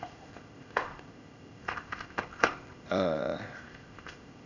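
Sharp clicks and taps of hard plastic packaging being handled on a desk: four in the first three seconds, the first the loudest. A brief murmur of a man's voice comes about three seconds in.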